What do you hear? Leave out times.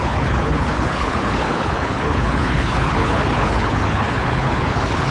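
City road traffic: cars driving past in a steady stream on a busy multi-lane road.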